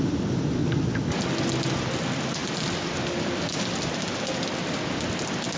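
Rain falling on wet pavement, many drops spattering and ticking, from about a second in. Before that, outdoor background with a steady high-pitched whine.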